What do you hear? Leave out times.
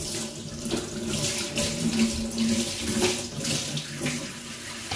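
Kitchen tap running water into a stainless-steel sink.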